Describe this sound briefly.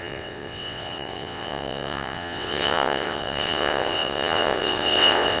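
Twin J79 turbojets of an F-4EJ Kai Phantom II on final approach: a high, slightly falling whine over a rushing jet noise that swells as the jet comes close.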